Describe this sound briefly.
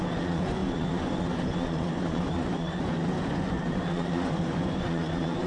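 The quadcopter's four Multistar 2212 920kv brushless motors spinning 10x4.5 propellers, a loud steady buzzing hum over a rushing noise, heard from a camera mounted on the frame.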